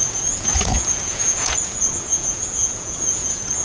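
Steady high-pitched trill of insects in the bush, with a couple of light clicks and rustles from hands picking a berry off the plant.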